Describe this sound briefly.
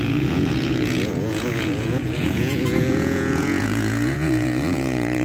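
Off-road racing dirt bike engines revving hard, their pitch climbing and dropping again and again as the riders work the throttle and shift gears. The sound breaks off sharply a few times.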